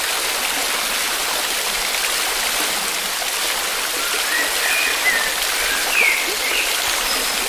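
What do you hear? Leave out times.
Forest river water flowing with a steady rushing hiss. Brief chirping calls come in three short bouts over it.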